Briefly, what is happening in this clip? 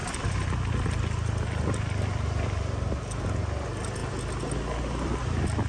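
Honda motor scooter's engine running as it rides along a street, with wind and road noise over the microphone.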